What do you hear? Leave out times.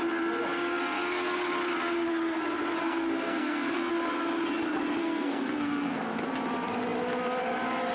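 Several Legend cars' Yamaha motorcycle engines running around an oval track. Several engine notes overlap, rising and falling in pitch as the cars accelerate and back off around the laps.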